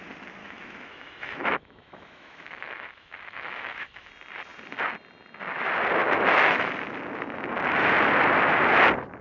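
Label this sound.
wind noise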